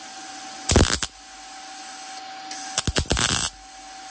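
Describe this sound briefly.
MIG welder laying short stitch welds along a crack in a thin transmission oil pan.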